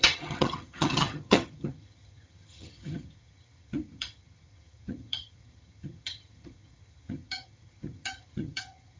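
Relays inside a three-gang Sonoff touch wall switch clicking sharply, one click at a time, as its touch buttons are tapped and the indicator lamps switch on and off; a few clicks carry a short tone. Before the clicking, a couple of seconds of knocks and rustling as the wiring is handled.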